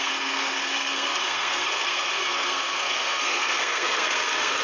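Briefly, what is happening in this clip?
Countertop blender motor running, grinding graham crackers into crumbs.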